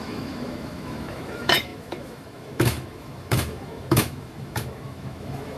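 Aluminium crankcase halves of a Yamaha 40 hp two-stroke outboard powerhead knocking and clinking as the cylinder block is seated over the crankshaft. Five sharp metal knocks come between about one and four and a half seconds in, over a low steady workshop hum.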